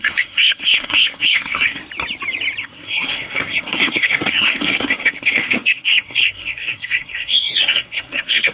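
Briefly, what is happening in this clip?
A flock of young meat chickens peeping constantly in quick, high chirps, with some wing flapping and a few sharp knocks as the birds are handled in a wire crate.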